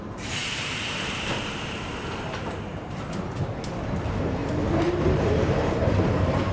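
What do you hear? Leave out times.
Vintage R33/R36 SMEE subway train pulling out.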